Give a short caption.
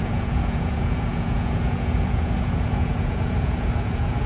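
London double-decker bus running, heard from inside on the upper deck.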